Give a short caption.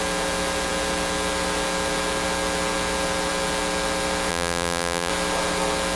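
Steady electrical hum in the open sound feed, several low tones held without change.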